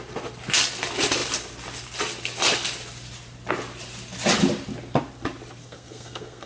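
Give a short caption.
Cardboard Panini Dominion hockey card box handled on a hard, glossy tabletop: scattered taps, light knocks and rustles as it is turned, slid and set down, with about half a dozen sharper knocks. A steady low hum runs underneath.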